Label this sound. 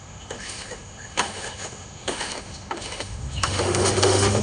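birds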